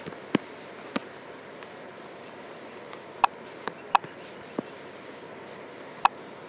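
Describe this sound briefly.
A dozen or so sharp taps at uneven intervals, some with a short ringing tone, from a tablet's touchscreen being tapped while drawing and picking colours. A steady hiss lies underneath.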